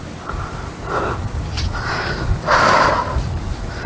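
A man breathing hard close to the microphone, out of breath: a few heavy breaths, the loudest about two and a half seconds in.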